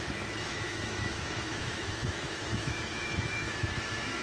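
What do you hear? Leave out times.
Electric beard trimmer buzzing steadily as it cuts the neckline hair below the beard.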